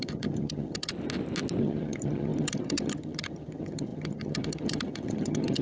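Mountain bike descending fast on a rough gravel trail: a steady rumble of tyres on dirt and stones, with many sharp irregular clicks and rattles as stones strike the bike and the bike and camera mount shake over the bumps.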